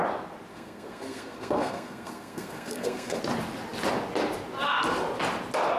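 A cricket ball striking the bat with a sharp knock right at the start, echoing in a large indoor hall. A second thud follows about a second and a half later, then several lighter knocks and faint voices.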